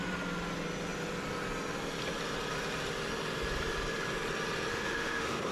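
Xiaomi Mi Robot Vacuum Mop 2 Ultra's suction fan running with a steady whine over a rushing sound. The whine's pitch settles lower about half a second in, as the robot drops from turbo to silent suction.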